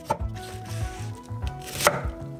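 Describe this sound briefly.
Kitchen knife chopping an onion on a thick wooden end-grain cutting board.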